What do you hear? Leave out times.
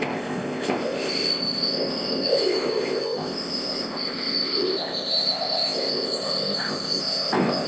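Train wheels squealing on the rails as the coach rolls slowly along: a sustained high squeal with lower wavering tones beneath it, growing a little louder.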